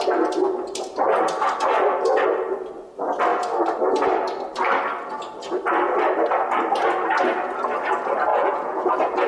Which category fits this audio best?
Sound effects > Objects / House appliances